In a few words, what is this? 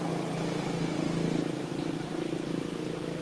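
vehicle engine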